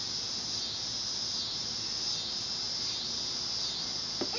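Steady, high-pitched chorus of insects, swelling and easing slightly every second or so.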